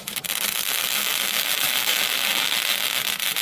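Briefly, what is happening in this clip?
MIG welder with .030 solid wire and shielding gas laying a weld bead.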